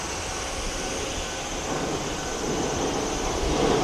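Shizuoka Railway 1000 series electric train running across a steel girder bridge, heard from a distance. The rumble of wheels on rail grows louder over the last second or two.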